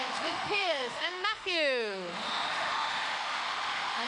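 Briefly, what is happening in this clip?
Large arena audience cheering.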